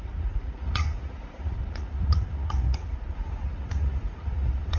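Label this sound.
computer clicks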